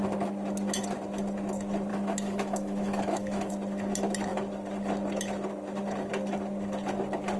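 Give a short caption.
Hotpoint Aquarius WML540G washing machine topping up with water after sensing the load size, a steady rushing hiss through the inlet valve.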